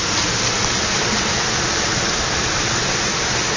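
Steady, even rushing hiss with no distinct events or changes.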